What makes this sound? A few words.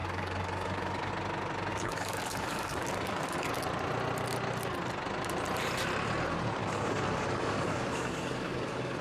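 tractor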